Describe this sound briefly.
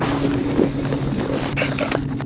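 Steady low hum of an idling police patrol car heard from its dashcam, with scattered clicks and rustles.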